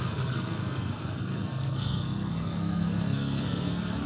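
Road traffic: motorcycle and car engines running past, with one engine's hum rising in pitch in the second half.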